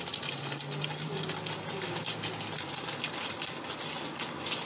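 A pack of roller skiers poling on asphalt: many irregular, overlapping sharp clicks of ski-pole tips striking the road, over a low hum that fades about three seconds in.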